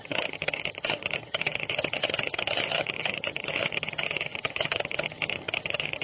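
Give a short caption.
Mountain bike rattling and clattering over a rocky trail, heard from a camera mounted on the bike: a dense run of rapid knocks and clicks over a steady hiss.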